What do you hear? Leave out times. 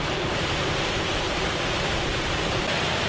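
Water rushing out of a hydroelectric dam's outflow and pouring into the river below, a loud, steady rushing noise.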